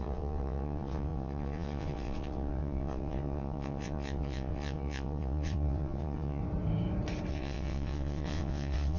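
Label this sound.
pencil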